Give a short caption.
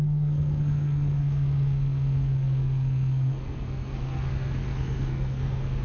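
Honda S2000's four-cylinder engine and exhaust droning steadily at a constant engine speed while the car is driven, heard from inside the cabin.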